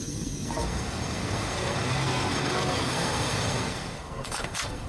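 A rush of city traffic noise that swells and fades away, then three quick sharp shots from a toy gun near the end.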